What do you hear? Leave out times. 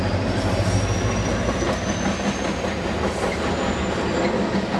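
A CSX freight train passing close by.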